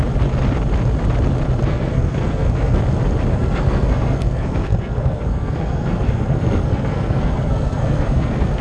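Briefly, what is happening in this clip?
Wind buffeting a bike-mounted action camera's microphone during a fast downhill bicycle descent: a steady low rumble.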